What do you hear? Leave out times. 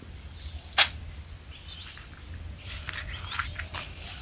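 Water sloshing, splashing and pouring off a cast net as it is hauled out of a pond.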